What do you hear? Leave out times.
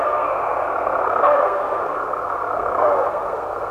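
Intro to a death metal track.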